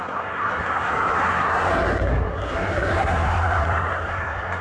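Vehicles passing on a road: tyre noise and engine rumble swell to a peak about two seconds in, peak again about a second later, then fade.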